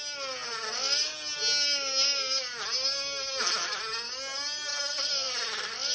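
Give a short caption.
Rotary tool with a small disc grinding into the plastic housing of a Ryobi 18V cordless tool.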